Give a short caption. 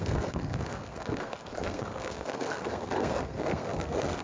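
A horse's hooves landing in soft, deep arena dirt at a lope, as a series of muffled, irregular thuds.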